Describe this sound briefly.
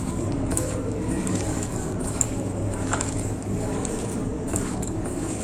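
Hand mixing and squeezing a moist boiled-chicken and breadcrumb mixture in a stainless steel bowl: soft squelching, with a few sharp clicks against the steel bowl.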